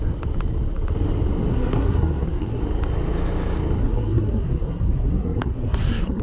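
Motorcycle running along the road, heard by the rider, with steady rumbling wind on the microphone.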